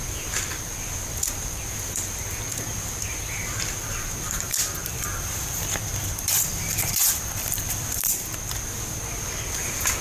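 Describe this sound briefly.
Scattered small clicks and clinks of food being handled in a metal mixing bowl as chicken pieces, leaves and spice powder go in, over a faint steady high-pitched whine.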